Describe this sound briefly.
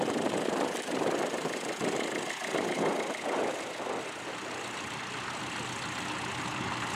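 Grey Ferguson TE20 tractor engine running under load while pulling a plough through stubble, its level rising and falling.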